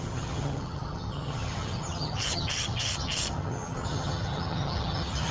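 A birder pishing to draw birds in: four or five short, quick 'pssh' hisses about two seconds in. Faint birdsong runs underneath.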